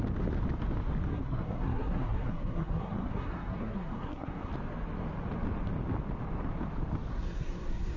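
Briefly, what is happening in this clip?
Wind buffeting the microphone in a moving car, a loud, rough rush over the car's road noise.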